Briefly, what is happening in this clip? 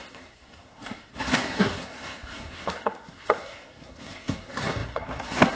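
Cardboard shipping box being opened by hand: packing tape tearing and cardboard flaps scraping and rustling, with irregular sharp crackles and knocks.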